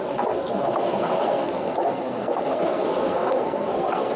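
Choppy water lapping and slapping irregularly against the hull of a Hobie Lynx kayak.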